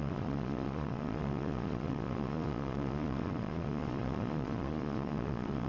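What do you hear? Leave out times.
Airbus A330 cabin noise from a window seat over the wing on descent: the steady low rumble of its Rolls-Royce Trent 700 turbofan engines and rushing airflow, with a faint steady whine above it.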